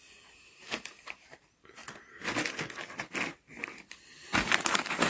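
Clear plastic bag crinkling as it is handled, in crackly bursts that grow louder and denser in the last second, with a few light clicks before them.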